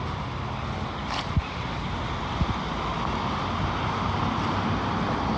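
Steady outdoor background noise with wind on the microphone, and a brief low thump just under one and a half seconds in.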